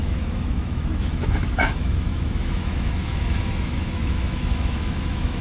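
Steady low outdoor rumble, with one short, sharp rush of noise about one and a half seconds in.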